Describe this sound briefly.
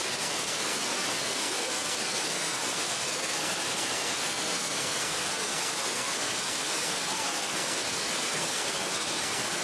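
Waterfall pouring: a loud, steady, even rush of water.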